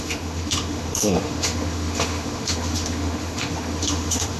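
A metal spoon clicking and scraping against a styrofoam food container while eating, with chewing sounds: about eight short, irregular ticks, one or two a second, over a steady low hum.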